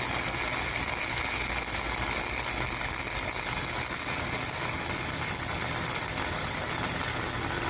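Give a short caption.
Wire-feed welder laying a weld on steel angle iron.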